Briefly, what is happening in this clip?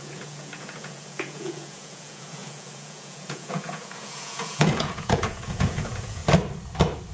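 Drip coffee maker brewing, with a steady hiss of steam, while scattered sharp knocks and clicks come from its lid being prodded with a long rod.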